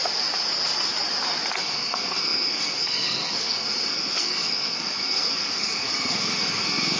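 Insects buzzing in a steady, high-pitched drone, with a few short sharp clicks, the loudest about one and a half seconds in.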